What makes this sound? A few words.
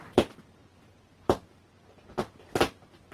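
cat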